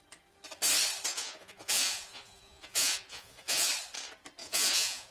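Impact wrench undoing the wheel bolts on a car's rear wheel: five short bursts of hammering, about a second apart, one for each bolt.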